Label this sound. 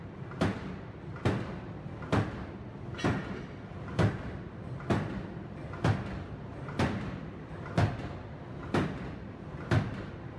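forging hammer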